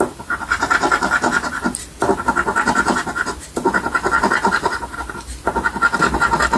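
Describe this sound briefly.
A coin scraping the latex coating off an instant lottery scratch-off ticket: five separate quiet bursts of rapid back-and-forth strokes, one for each winning-number spot uncovered.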